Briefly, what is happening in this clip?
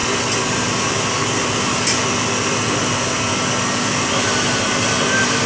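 A kitchen appliance running with a steady electric whir, with a few light clicks of a wire whisk stirring in a steel saucepan.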